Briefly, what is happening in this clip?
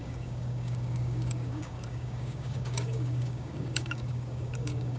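Scattered small metallic clicks and ticks as the high-speed needle valve is unscrewed by hand from a 1950 Johnson TN-26 outboard carburetor, over a steady low hum.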